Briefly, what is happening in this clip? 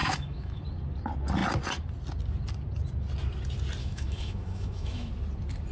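Garden trowel scraping and scooping through potting soil in a plastic tray.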